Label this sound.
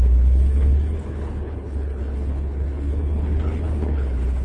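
motor grader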